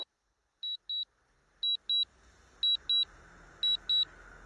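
Drone controller warning alarm: pairs of high beeps, one pair about every second, signalling that the link to the drone has been lost and it is returning home.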